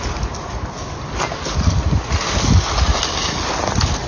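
Footsteps over dry, matted grass: a few soft low thuds in the second half, with a couple of sharper clicks.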